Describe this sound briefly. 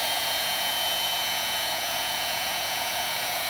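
Handheld craft heat gun running, a steady rush of blown air with a thin high whine, drying wet paint and glue on a collaged brown paper bag.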